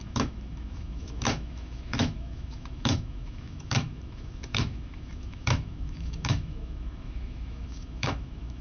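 Rigid plastic trading-card holders (top loaders) clacking against one another as a stack of cards is flipped through one by one: about nine sharp clicks, roughly one a second, with a short pause near the end.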